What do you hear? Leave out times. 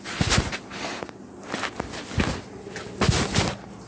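Handling noise from a camera carried in a coat pocket: fabric rubbing over the microphone with irregular knocks and thumps as the wearer moves.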